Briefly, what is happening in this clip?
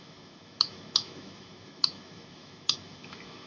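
Computer mouse button clicking: about seven short, sharp clicks, irregularly spaced, as a dodge brush is dabbed over the highlights of an eye in Photoshop.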